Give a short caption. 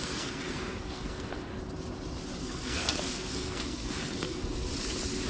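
Wind buffeting the microphone together with the rustling of dry reed stems being pushed through: a steady noisy hiss with a few louder swells.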